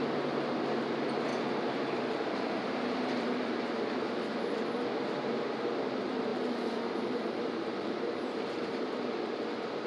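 Steady engine and road noise inside a city transit bus as it drives along, with a faint low drone.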